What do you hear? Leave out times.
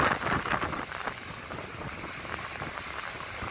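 Rough sea surf washing in and breaking over a shore of stacked stone blocks, a steady rushing hiss, with strong wind buffeting the microphone.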